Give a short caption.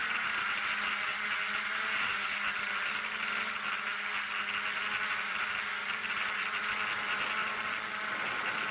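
DJI F550 hexacopter's six brushless motors and propellers buzzing steadily in flight, heard close from the onboard camera.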